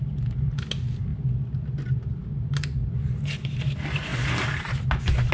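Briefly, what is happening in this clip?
Scattered clicks, scrapes and small knocks of hand tools being handled: a steel C-clamp screwed around a small plastic XT90 connector, and a soldering gun and solder spool picked up and set down. A steady low hum runs underneath.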